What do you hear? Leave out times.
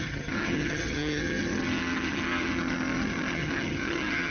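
Kawasaki KX450F dirt bike's single-cylinder four-stroke engine, heard up close while being ridden, revving up and down again and again as the rider works the throttle and gears. Its pitch climbs and falls in repeated sweeps.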